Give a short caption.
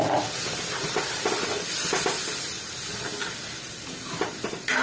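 Water poured into a hot kadhai of spiced potato-tomato curry sizzles with a steady hiss that gradually fades.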